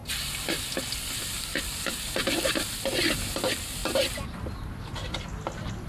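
Food stir-frying in a hot pan: loud sizzling with a metal spatula scraping and clacking against the pan many times. The sizzle cuts off suddenly about four seconds in, leaving a few lighter clacks.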